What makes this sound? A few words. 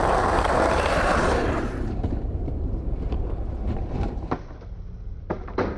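skateboard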